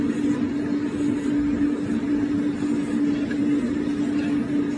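Corded rotary pet nail grinder running steadily as it files a dog's claws, a constant motor hum with a steady tone.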